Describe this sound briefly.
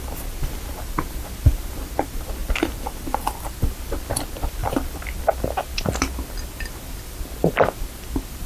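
A person biting and chewing madeleines, with many short crisp crunches and clicks throughout.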